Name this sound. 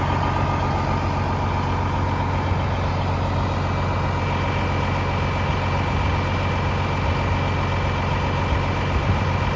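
truck engine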